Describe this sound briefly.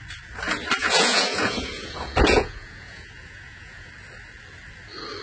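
Handling noises at a work table: a short sharp knock, a stretch of rustling.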